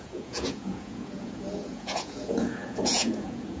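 Felt-tip pen drawing lines on paper: a few faint, short strokes, the loudest a little after three seconds in.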